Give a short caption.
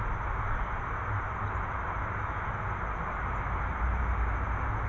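Steady outdoor background noise: a low rumble with an even hiss over it, such as wind on the microphone or distant traffic.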